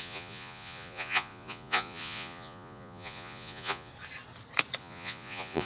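Pokémon trading cards being flipped through in the hands and set down on a table: irregular sharp card snaps and taps with soft rustling between.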